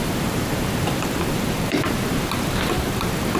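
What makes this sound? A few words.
flasher relay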